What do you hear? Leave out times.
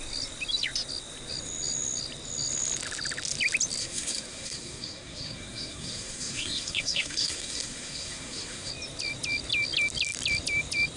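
Outdoor ambience: an insect calling in a steady, evenly repeating high pulse, with scattered short bird chirps over a low background rumble and a few light clicks.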